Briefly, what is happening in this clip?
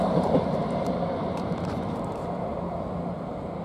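Three coupled Class 159 diesel multiple units pulling out, their underfloor diesel engines and wheels on the rails fading steadily as the rear of the train moves away.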